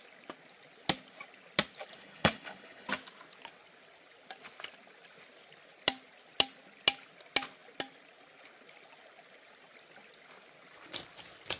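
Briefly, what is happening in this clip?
Stream water running steadily.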